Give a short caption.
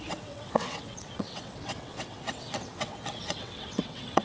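Cleaver chopping peeled garlic cloves on a wooden cutting board.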